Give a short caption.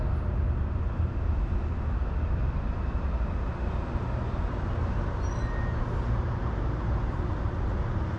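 Steady rumble of road traffic, an even wash of passing cars and heavier vehicles with no single event standing out.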